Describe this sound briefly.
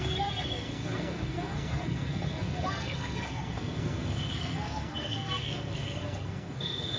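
Indistinct talk of several people close by, over a steady low rumble of background noise.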